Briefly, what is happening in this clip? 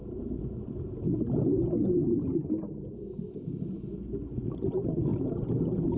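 Scuba diver breathing through a regulator underwater.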